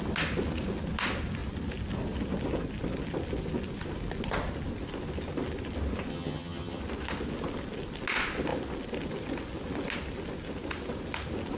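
Steady rain hiss mixed with a wood fire crackling, with a handful of sharp pops from the burning logs, the loudest about seven and a half seconds in.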